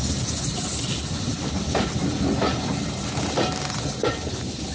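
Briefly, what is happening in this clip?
Heritage railway train heard from on board while moving slowly: a steady low rumble with irregular sharp clunks and clicks from the wheels and running gear.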